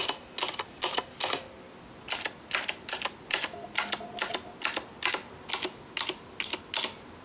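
Repeated presses of the long stabilized keys (backspace, enter, shift) on an iKBC CD87 mechanical keyboard with Cherry MX Blue switches. Each press and release is heard as a sharp clack, about two to three a second, with a short break about one and a half seconds in.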